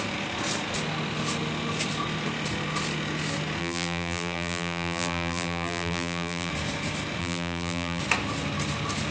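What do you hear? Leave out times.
A broom sweeping a concrete floor in quick, repeated scratchy strokes over a steady low hum.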